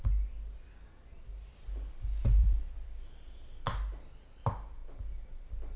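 A computer mouse clicking a handful of times, four sharp clicks spread over several seconds, over a low steady background hum.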